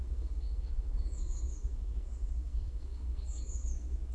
Morasko nature reserve, beaver pond - woodpeckers and others
(binaural) a warm, sunny day in the forest. even though it's february many birds are active. beak knocking of the woodpeckers spreads around the forest.
Poznań, Poland, 13 February 2015, 14:00